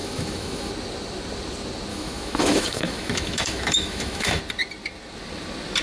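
Rabbit's feet and claws clicking and knocking on the floor of a wooden hutch and wire cage as it moves about: a quick run of sharp taps starting a little over two seconds in and lasting about two seconds, over a low steady hum.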